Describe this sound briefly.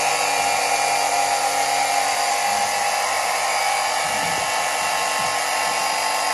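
An 80 W 12-volt electric oil-change pump running with a steady whine as it sucks warm engine oil out through the dipstick tube of an inboard engine.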